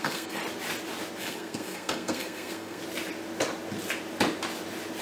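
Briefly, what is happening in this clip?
Hands rolling bread dough into logs on a baking mat over a wooden table: soft rubbing with a few scattered knocks.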